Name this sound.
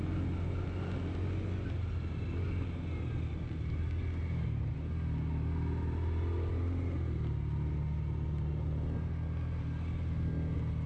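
vehicle engine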